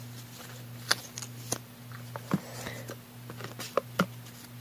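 Tarot cards handled and flipped one by one, their edges giving a few soft clicks and snaps, over a steady low hum.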